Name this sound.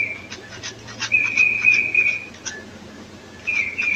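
animal call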